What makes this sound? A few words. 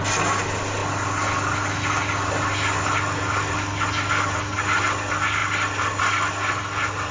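water pump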